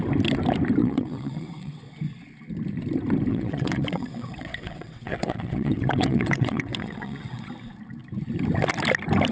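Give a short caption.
A scuba diver breathing through a regulator, heard underwater.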